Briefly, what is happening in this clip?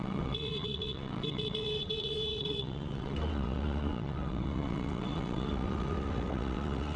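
Hero Glamour 125 cc single-cylinder four-stroke motorcycle engine running under way in traffic.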